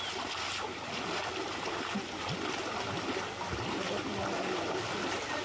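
Water splashing irregularly as netted fish thrash inside a seine net that men wading in a pond are drawing closed.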